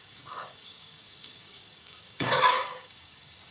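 Scrambled eggs sizzling faintly on low heat in a metal frying pan while a metal spoon stirs and turns them, with one louder scrape of the spoon against the pan about two seconds in.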